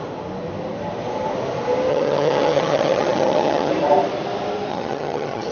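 Electric trolleybus passing, its motor whine swelling to a peak through the middle, rising a little in pitch, then easing off, over street traffic noise.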